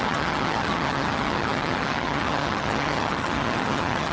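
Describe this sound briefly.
Steady road traffic noise from cars on the avenue and the elevated expressway alongside.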